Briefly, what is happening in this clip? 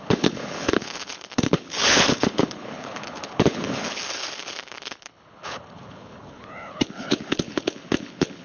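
Fireworks display.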